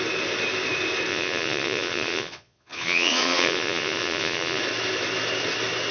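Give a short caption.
Electric countertop blender grinding a load of cooked meat and vegetables into pâté.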